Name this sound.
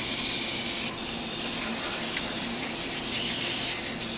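servo motor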